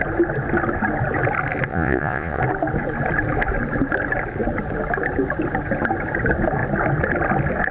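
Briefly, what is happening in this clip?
Muffled underwater noise in a flooded cave.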